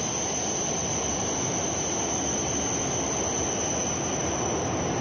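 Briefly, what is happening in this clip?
12-car Shinkansen train pulling out and picking up speed past the platform: a steady rumble of wheels and running gear.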